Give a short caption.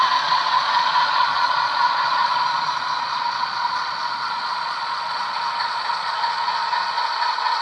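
A Hornby HM7000 sound decoder plays a Class 60 diesel engine sound through the model locomotive's small speaker.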